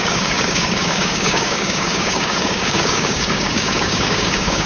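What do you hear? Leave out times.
Steady gush and splash of water pouring from a deep-well submersible pump's discharge pipe into a plastic drum and spilling over.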